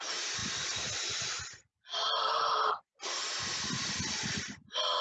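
Exaggerated wolf-style huffing and puffing: long, hissing blows out alternate with loud gasping in-breaths that carry a voice-like pitch, two blows and two gasps in turn.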